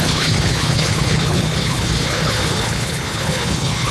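A steady low hum runs throughout. Faint, wavering, squeaky calls rise and fall over it in the middle.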